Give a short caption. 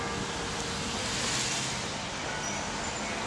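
Busy city street traffic.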